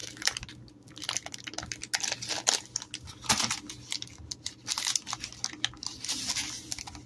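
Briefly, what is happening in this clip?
Crinkling and crackling of plastic fruit-snack wrappers (a Gushers pouch and a Fruit by the Foot pouch) handled and turned over by hands in disposable plastic gloves. It comes in irregular bursts with short pauses between them.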